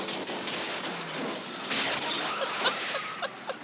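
Film soundtrack of cars driving down a long flight of stone steps during a car chase: a dense, continuous clatter and rattle of the car bodies bouncing from step to step.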